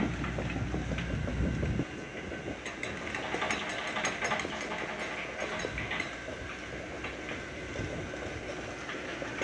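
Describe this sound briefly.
Hitachi ZX110MF excavator's diesel engine and hydraulics running steadily under load as the bucket works in a grassy, water-filled ditch, with a clatter of sharp metallic clicks.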